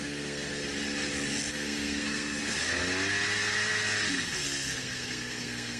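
ATV engine, heard faintly, running steadily. About two and a half seconds in it revs up, holds for a second and a half, then drops back.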